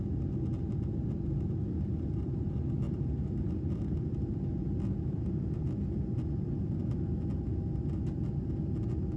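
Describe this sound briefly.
Cabin noise of a Boeing 777-300ER climbing out, its GE90 engines running steadily at climb power, heard from inside the cabin: a steady low rumble with a faint steady hum above it.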